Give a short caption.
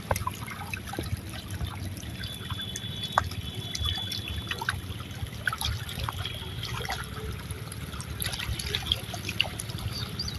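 Hybrid magur catfish crowded at the water surface while feeding, a faint continuous patter of small wet splashes, drips and clicks as they thrash and gulp.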